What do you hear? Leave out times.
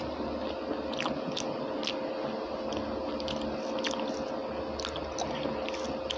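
Chewing of rice and chicken curry eaten by hand.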